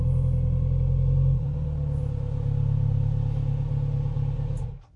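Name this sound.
motorcycle engine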